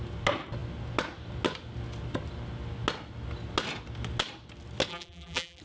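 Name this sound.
hatchet chopping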